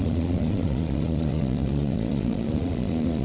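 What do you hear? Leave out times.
Automatic rollover car wash running around the car, heard from inside the cabin: a steady low mechanical rumble and hum under a hiss of water on the bodywork.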